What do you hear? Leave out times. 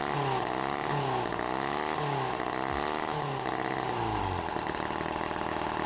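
Miniature four-cylinder Holt H75 model engine running.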